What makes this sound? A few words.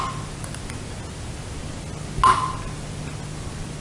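water drip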